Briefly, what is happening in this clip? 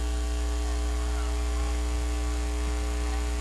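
Steady electrical mains hum with a stack of even overtones, holding level throughout, with faint scattered voices underneath.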